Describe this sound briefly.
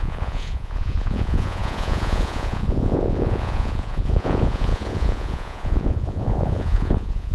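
Wind buffeting the microphone of a camera moving at skiing speed, a loud constant rumble, with the hiss and scrape of skis on packed snow rising and falling through the turns.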